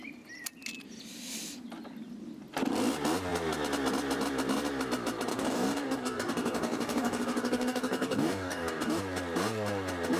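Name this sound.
motorcycle engine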